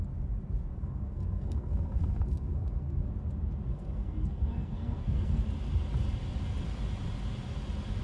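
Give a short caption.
Steady low rumble of a moving vehicle heard from inside the cabin.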